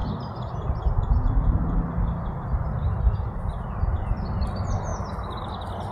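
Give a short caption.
Several small birds singing and chirping, with many short trills and rising chirps, over a faint low rumble of background noise.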